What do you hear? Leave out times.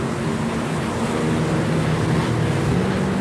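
Strong wind blowing and buffeting the microphone, with a steady engine-like hum of several even tones underneath.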